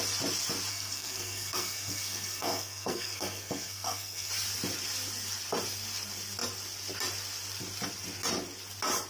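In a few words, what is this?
frying pan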